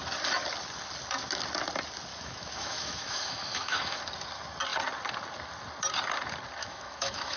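Slotted metal spatula stirring whole shrimp in their shells and diced vegetables in a large clay cazuela: irregular clicks and scrapes of metal on shells and pot, over a steady frying sizzle.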